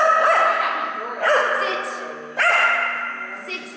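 A dog giving three drawn-out cries in a row, each about a second long.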